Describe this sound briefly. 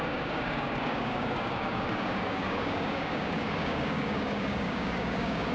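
Boeing 747-400's four jet engines at takeoff power, a loud continuous roar with a high whine.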